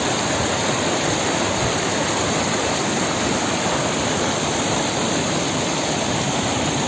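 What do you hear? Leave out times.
Shallow mountain stream running over rocks and stones, a steady rush of water.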